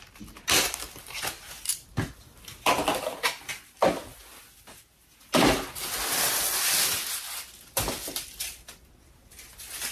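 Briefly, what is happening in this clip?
Scissors snipping through the paper band around a packaged wig, with irregular rustling and crinkling of the packaging.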